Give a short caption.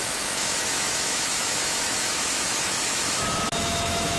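Helicopter cabin noise through an open door: turbine engine, rotor and rushing wind, steady and unbroken.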